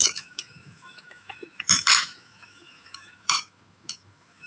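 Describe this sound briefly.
Metal spoon and fork clinking and scraping against a plate while eating, in irregular sharp clicks.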